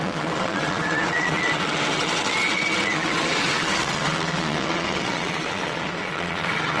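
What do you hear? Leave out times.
Someone whistling a wandering tune, the notes gliding up and down, over a steady low rumble of street traffic.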